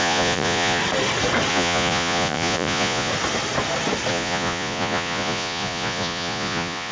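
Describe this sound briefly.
GWR 4500-class prairie tank locomotive 4555 rolling slowly past, its steam hissing and its wheels clicking over the rail joints, fading as it draws away.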